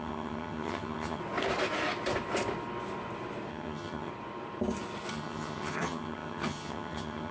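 A plastic cutting board set down on a wooden table and a head of cabbage placed on it: several scattered knocks and clunks, the loudest about five and a half and nearly six seconds in. Underneath runs the steady faint whine of an induction burner that is switched on.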